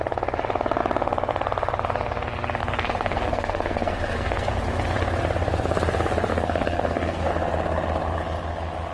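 Helicopter passing, its rotor blades chopping rapidly over a steady low engine hum. It swells in at the start and begins to fade near the end.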